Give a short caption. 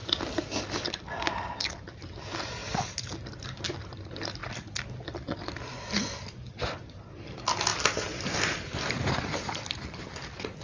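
Close-miked eating: crab shells cracked and crunched between the teeth, with chewing. Many irregular sharp cracks.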